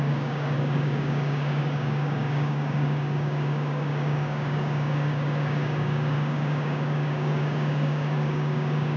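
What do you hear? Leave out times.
Vehicle cruising at steady highway speed, heard from inside the cab: a constant low engine hum at one unchanging pitch over a steady hiss of road and tyre noise.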